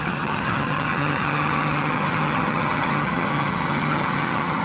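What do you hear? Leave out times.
Sonalika DI 750 III tractor's diesel engine running under heavy load as it pulls a trailer piled with soil.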